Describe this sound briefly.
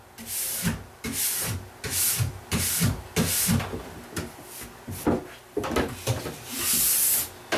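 Stainless steel ski brush stroked tip to tail along a freshly scraped, waxed ski base.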